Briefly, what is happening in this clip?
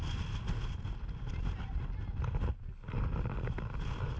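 Strong wind buffeting the camera microphone, a loud, uneven low rumble that swells and dips in gusts.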